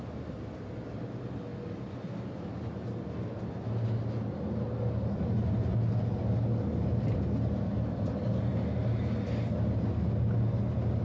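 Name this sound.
wood chipper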